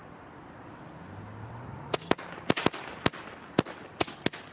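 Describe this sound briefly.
Funke Knallfrosch B jumping-jack firecracker going off: a brief fizz.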